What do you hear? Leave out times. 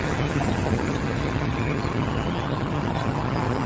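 Steady city road-traffic noise, an even low rumble with passing vehicles blending in.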